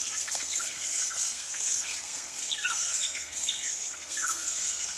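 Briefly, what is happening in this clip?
A continuous chorus of high, shrill screeching calls from a large flock of Little Lorikeets, with scattered short chirps of other birds lower down.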